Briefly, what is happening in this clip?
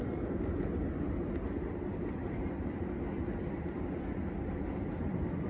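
New York City subway train running at speed, heard from inside the front car: a steady rumble of wheels on rails and running gear.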